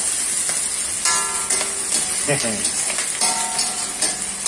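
Greens sizzling in hot oil in a stainless steel kadai while a metal spoon stirs them, scraping and clicking against the pan.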